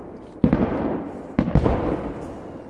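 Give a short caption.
Aerial firework shells bursting in quick succession: about fifteen sharp bangs, some in close pairs, each trailing off in a rolling rumble.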